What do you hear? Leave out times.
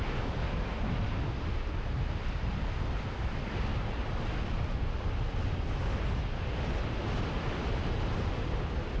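Sea surf surging and churning through a narrow limestone rock inlet: a steady rushing wash of breaking white water with a deep rumble underneath. Wind buffets the microphone.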